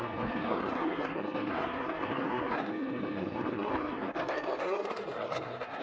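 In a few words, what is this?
jet engine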